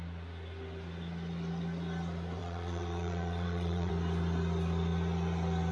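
Subcompact tractor's engine running steadily, growing gradually louder.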